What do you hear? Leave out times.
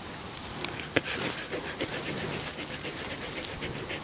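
A rough collie eating treats close to the microphone: soft chewing and mouth sounds with scattered small crunchy clicks, over a steady high insect buzz.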